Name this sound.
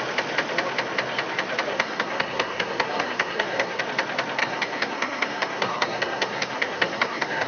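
engine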